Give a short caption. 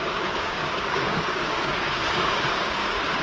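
Fast-flowing canal water rushing steadily past the bank.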